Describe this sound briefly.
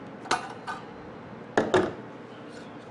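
Wire cutters snipping the coiled terminal wires of a microwave-oven magnetron, with scattered sharp metallic clicks and clinks as the tool and metal parts are handled.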